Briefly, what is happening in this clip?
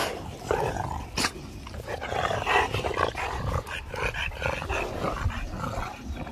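Dogue de Bordeaux dogs growling low and scuffling while one chews and paws at a fabric ring toy, with irregular knocks and rustles from the toy and paws.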